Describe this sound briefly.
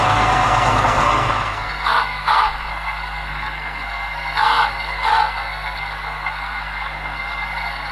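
Model-railway sound: a diesel locomotive's sound-decoder engine running together with the rattle and clatter of wagon wheels on model track as a train of tank wagons passes.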